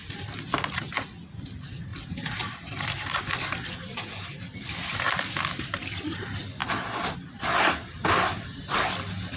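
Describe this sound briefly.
Lumps of gritty red dirt crumbled by hand, the grit sprinkling and crackling into a tub of muddy water, with fingers swishing and splashing through the mud. The sound is irregular.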